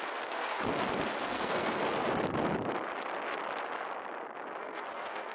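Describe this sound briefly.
Wind buffeting and rushing over the microphone of a paraglider's camera during the takeoff run and climb-out.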